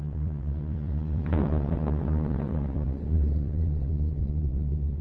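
An old car's engine running with a steady low rumble, with a louder, rougher burst about one and a half seconds in.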